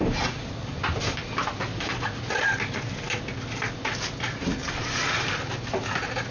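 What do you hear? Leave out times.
Plastic cling wrap crinkling and rustling as it is handled and pressed over a ceramic dish, with scattered small clicks and knocks.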